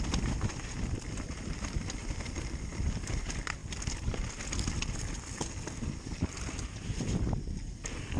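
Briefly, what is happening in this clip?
Mountain bike tyres rumbling over a loose stony trail at speed, with the bike rattling and clattering over rocks in frequent sharp knocks, and wind buffeting the microphone.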